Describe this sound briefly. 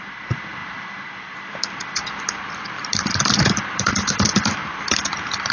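Typing on a computer keyboard.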